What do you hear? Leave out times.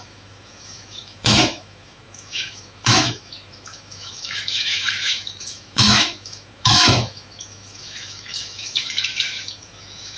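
Plastic spatula stirring shredded chicken in a non-stick wok: five sharp knocks of the spatula against the pan at irregular intervals, with soft scraping and rustling of the chicken in the oil between them.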